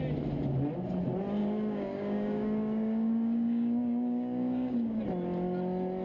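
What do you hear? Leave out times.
Citroën Saxo rally car's engine heard from inside the cabin, driven hard on a stage.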